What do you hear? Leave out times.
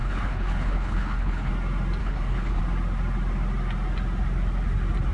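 2003 Honda Pilot's 3.5-litre V6 idling, heard from inside the cabin as a steady low hum.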